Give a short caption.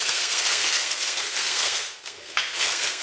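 Plastic bags crinkling and rustling continuously as puppies walk over and tug at them.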